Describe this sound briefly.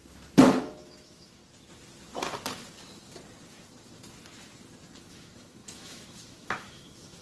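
Knife chopping onion on a plastic cutting board: a string of short, sharp, irregular taps.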